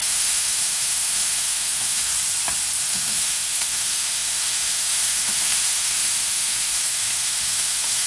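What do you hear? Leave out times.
Asparagus, mushrooms and garlic sizzling in oil in a nonstick frying pan, stirred with a wooden spatula that gives occasional light clicks and scrapes against the pan.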